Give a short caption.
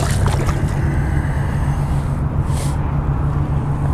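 A steady low hum over a rumbling background.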